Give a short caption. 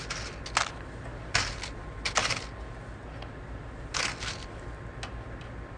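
Paper clips clicking and rattling as they are dropped one at a time into a floating aluminum foil boat and picked out of a plastic tub of clips, about nine or ten irregular light metallic clicks, over a steady low hum.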